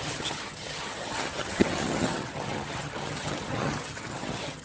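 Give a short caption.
Wind gusting, swelling into long rushes and easing off again, with a couple of sharp clicks.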